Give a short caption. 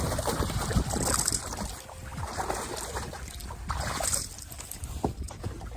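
Wind on the microphone and water against a bass boat's hull while a small bass is reeled in and brought aboard, with scattered clicks and knocks of handling.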